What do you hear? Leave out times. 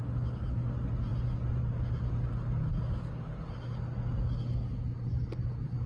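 A motor vehicle's engine running, a steady low hum over a rumble.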